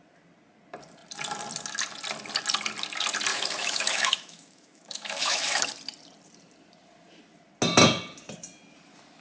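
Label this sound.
water pouring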